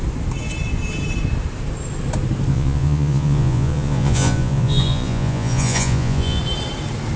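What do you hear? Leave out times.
Steady road traffic noise, vehicles running past.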